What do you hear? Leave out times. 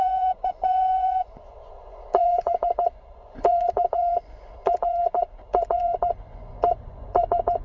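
Morse code (CW) from a Penntek TR45L HF transceiver: a steady beep of about 700 Hz keyed on and off in dots and dashes.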